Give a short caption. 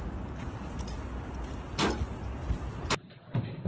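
Heavy, continuous low rumbling and rattling, as heard aboard or beside an elevated train during earthquake shaking, broken by a few sharp knocks.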